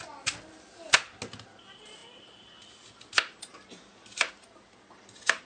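Kitchen knife cutting an apple on a wooden chopping board: about six sharp, irregular knocks as the blade goes through the fruit and strikes the board, the loudest about a second in and just before the end.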